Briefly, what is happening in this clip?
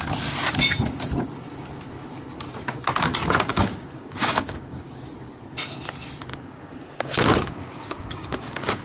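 Clear plastic packaging tray and cardboard box being handled: scattered clicks, taps and short crinkling rustles of plastic.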